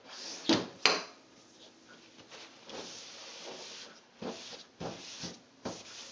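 Two sharp clacks about half a second in as a metal bar is laid down on the tray, then repeated rubbing, swishing strokes of a brush spread over photogravure gelatin tissue, coating it with sensitizer.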